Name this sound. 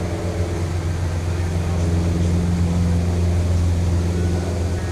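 engine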